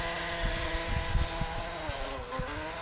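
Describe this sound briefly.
Motor of a small radio-controlled speedboat whining steadily under throttle as it runs across the water.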